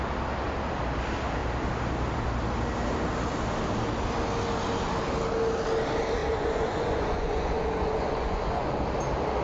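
Loud, steady wind rumble on a phone microphone held high on a steel billboard frame, with a faint steady hum held for a few seconds midway.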